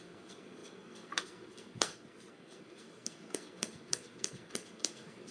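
Sharp clicks and taps from hands handling a can of dipping tobacco. One loud click comes about two seconds in, then a run of lighter taps about three a second, and one more near the end.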